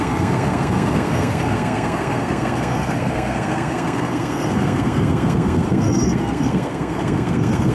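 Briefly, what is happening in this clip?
Hind tracked combine harvester at work, its engine and threshing machinery running in a steady, loud drone.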